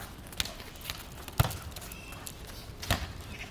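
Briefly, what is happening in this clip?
A football being kicked and bouncing on a tarmac court: six or seven sharp thuds at uneven intervals.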